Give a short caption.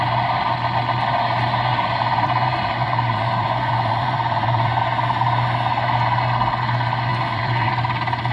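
Jolly Roger Rescue Helicopter kiddie ride running.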